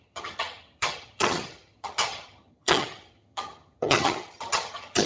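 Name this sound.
air gun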